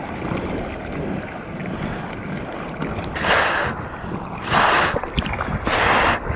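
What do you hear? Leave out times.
Water sloshing and rushing over the deck of a surfboard being paddled, heard close to the water.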